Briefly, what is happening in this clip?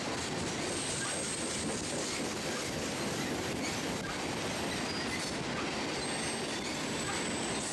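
Two freight trains rolling past side by side, a loaded coal train of hopper cars and an intermodal train of trailers on flatcars.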